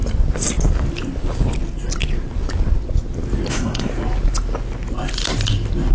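Snow crab leg shells cracked and snapped apart by hand, with irregular crackling and three sharp loud cracks: one under half a second in, one about halfway, and one near the end.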